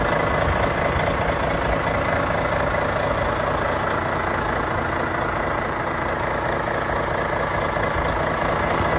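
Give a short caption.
Volvo FH500's 13-litre straight-six diesel idling steadily.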